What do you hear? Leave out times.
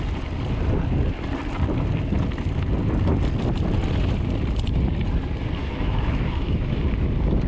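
Wind buffeting the microphone of a handlebar-mounted action camera on a moving mountain bike, a loud, steady rushing throughout.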